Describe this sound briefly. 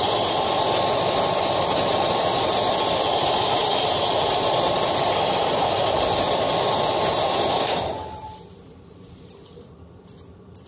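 Handheld hair dryer blowing steadily, a rush of air with a thin whine.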